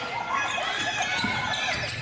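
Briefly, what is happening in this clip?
A basketball bouncing on a hardwood gym floor during live play, with players' and spectators' voices.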